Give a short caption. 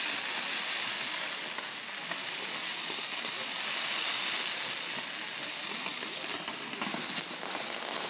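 Fireworks going off.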